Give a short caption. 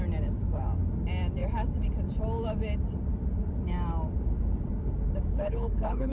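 Steady low drone of road and engine noise inside the cab of a moving vehicle, under a woman's talking.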